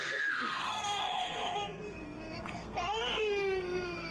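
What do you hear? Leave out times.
Six-month-old baby crying in long wails.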